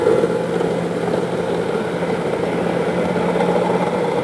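Model SD70ACE freight train running past: a steady mechanical hum with rolling wheel noise, swelling up just at the start and easing off just after the end.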